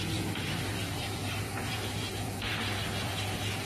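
Chalk writing faintly on a chalkboard: soft scratching with a few light taps, one sharper tap a little past halfway, over a low steady hum.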